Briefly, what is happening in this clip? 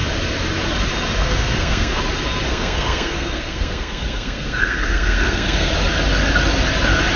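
Street traffic.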